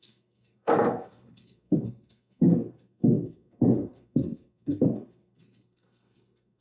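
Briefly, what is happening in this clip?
A series of wooden thunks and knocks as wooden chargers are set down on a wooden tabletop, mixed with footsteps on a hardwood floor.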